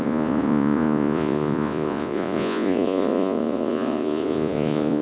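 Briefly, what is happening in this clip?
BMW car engines accelerating hard from a standstill, revving up through the gears. The pitch climbs in long rising sweeps and drops back sharply at each upshift, several times over.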